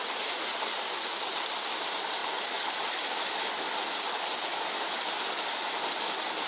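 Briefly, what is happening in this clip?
Fast-flowing floodwater rushing along a street, a steady loud rush of churning water.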